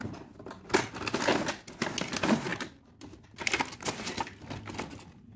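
A cardboard toy box and its clear plastic tray being opened and handled, with irregular crinkling and scraping.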